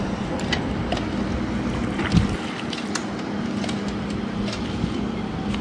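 Steady low hum of a distant motor over open-air background noise, with scattered light clicks and a single dull thump about two and a half seconds in.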